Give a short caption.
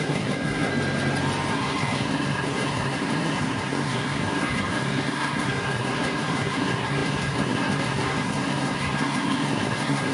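Tractor engine running with a Hesston 745 4x5 round baler working behind it, driven through the PTO shaft while baling hay. It makes a loud, steady mechanical din with steady whining tones that shift a few times.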